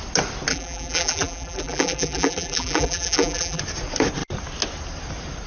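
8 mm ratcheting combination wrench turning a tail-light mounting nut, giving sharp metallic clicks about two a second, unevenly spaced.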